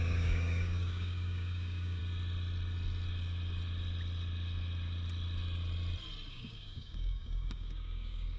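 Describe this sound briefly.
Snowcat engine running steadily under load while it tows kayaks uphill on ropes.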